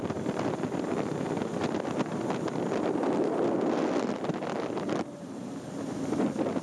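Personal watercraft running at speed over shallow water, its engine mixed with water spray and heavy wind buffeting on the microphone. The sound eases off about five seconds in, then builds again.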